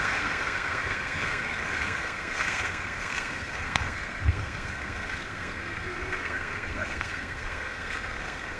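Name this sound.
river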